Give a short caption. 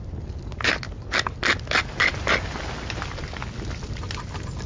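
Pecorino cheese being grated by hand over the steaks.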